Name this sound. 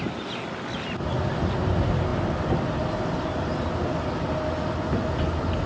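vehicle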